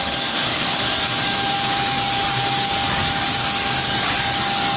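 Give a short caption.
Brandt Ambition 1440 edgebander running: a steady machine drone with a constant whine and high hiss.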